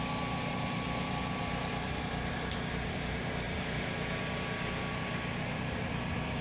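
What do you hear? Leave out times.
An engine running steadily at idle: an even, low hum with no change in speed.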